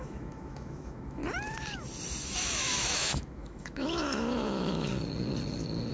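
A stray cat's short meow that rises and falls, then a hiss ending in a sharp knock, followed by a low growling yowl that slides down in pitch: a cat warning off another cat that has come too close.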